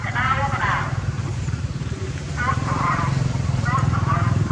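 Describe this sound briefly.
People talking over a steady low motor-vehicle engine rumble.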